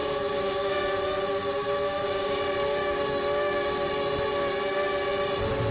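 Quadcopter's SunnySky 2204/2300KV brushless motors spinning HQ 5x3 props in flight: a loud, steady multi-pitched whine whose tones waver slightly as the throttle shifts.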